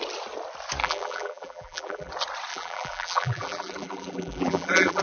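Sea water lapping and sloshing against the hull of a small boat, with wind on the microphone and a few light knocks; a voice starts near the end.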